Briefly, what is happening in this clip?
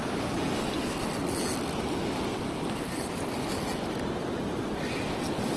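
Steady rush of surf washing up the beach, with wind on the microphone.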